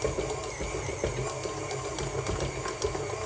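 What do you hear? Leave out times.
KitchenAid Artisan stand mixer running steadily as its dough hook kneads pizza dough in the steel bowl.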